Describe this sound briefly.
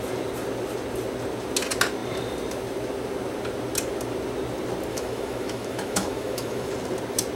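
Small sharp clicks and ticks of a screwdriver and metal parts as the pressure plate is screwed onto the cassette transport, about ten in irregular clusters.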